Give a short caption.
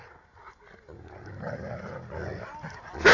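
Dogs at rough play, with six short, sharp barks.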